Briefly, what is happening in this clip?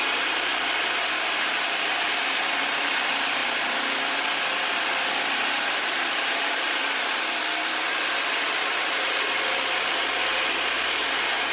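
Electric floor stripper running steadily, its blade cutting under and peeling up a PVC vinyl floor covering from the concrete: a continuous motor drone mixed with scraping.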